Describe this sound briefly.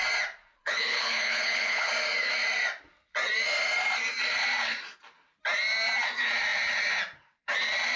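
A pig screeching over and over while held for hoof trimming, a sign of its distress at being restrained.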